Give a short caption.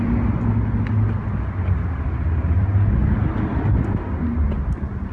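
Outdoor city ambience: a steady low rumble of distant traffic.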